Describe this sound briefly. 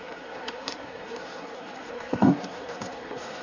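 Hands pressing and rubbing a sticker flat onto a painted plywood board.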